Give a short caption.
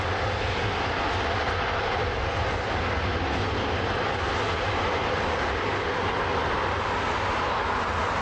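Boeing 787-8's GEnx-1B turbofan engines running at takeoff thrust as the airliner rolls down the runway: a steady, even jet noise that holds its level throughout.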